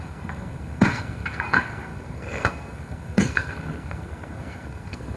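Machete chopping a thin wooden stick: two sharp knocks about two seconds apart, with a few fainter taps between.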